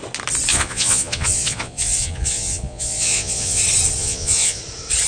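Rust-Oleum aerosol spray-paint can spraying in a series of short hissing bursts as it coats a steel cart bed, after a quick run of rapid clicks near the start.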